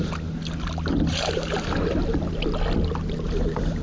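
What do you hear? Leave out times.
Baitcasting reel cranked hard against a hooked musky, with scattered clicks and knocks of rod and gear against the boat and brief splashy hisses of water, over a steady low hum.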